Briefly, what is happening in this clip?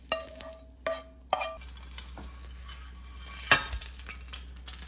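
Food sizzling in a frying pan while a utensil stirs and taps against the pan. A few sharp knocks come first.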